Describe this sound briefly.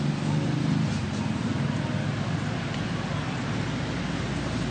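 A motor engine running with a steady low hum.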